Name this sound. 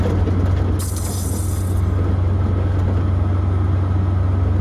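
truck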